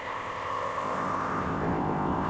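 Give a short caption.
A vehicle passing by.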